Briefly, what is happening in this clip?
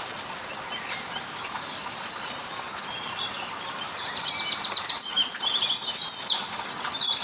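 Birdsong.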